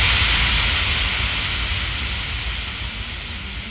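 Breakdown in a psytrance track: with the beat cut out, a wash of white noise over a low rumble fades away steadily. A faint, steady low drone comes in near the end.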